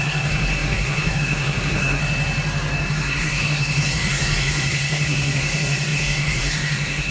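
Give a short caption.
Turbocharged diesel truck engine idling steadily and evenly, with a constant high whistle riding over the low engine pulse.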